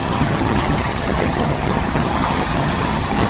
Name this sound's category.
Soundscapes > Nature